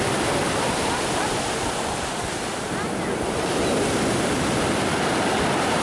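Heavy sea surf breaking and washing up over a pebble beach: a loud, steady rush of water.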